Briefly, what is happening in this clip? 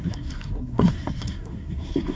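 Small waves lapping and slapping against the hull of a drifting jet ski, with a low rumble and scattered knocks and clicks.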